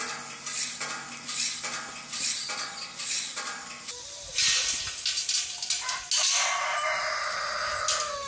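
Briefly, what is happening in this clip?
Homemade steel rice-threshing drum spinning, its metal parts rattling and clinking rapidly over a steady hum.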